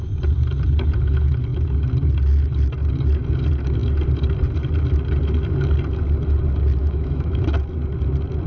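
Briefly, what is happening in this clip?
Steady low rumble of wind and road noise on a moving handlebar-mounted camera.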